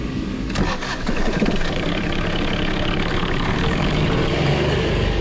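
Boat's marine generator cranking and catching about a second in, then running steadily. It is being test-run after an emergency oil change, to see whether its low-oil-pressure fault clears.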